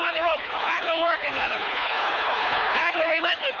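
A man's voice talking over a steady crowd din that swells for about a second in the middle.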